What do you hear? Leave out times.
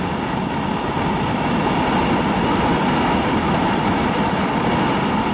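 Suzuki SV650 motorcycle's V-twin engine running under way, mixed with rushing wind noise on the microphone.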